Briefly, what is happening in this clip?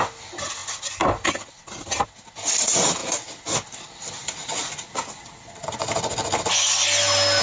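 Wooden boards knocked and set down on a wooden workbench.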